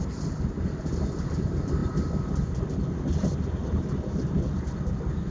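Tram running along its line, heard from inside the car: a steady low rumble and rattle of the wheels on the rails.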